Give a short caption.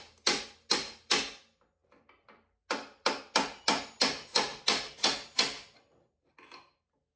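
Claw hammer striking a steel punch to drive the jackshaft out of a snow-bike track kit.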